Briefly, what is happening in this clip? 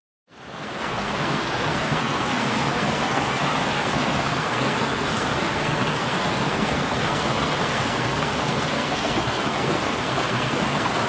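Small rocky creek rushing and splashing through a short cascade over boulders.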